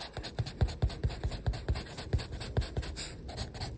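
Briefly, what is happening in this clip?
Orange colored pencil shading on sketchbook paper: quick, repeated back-and-forth strokes of the pencil lead on the page.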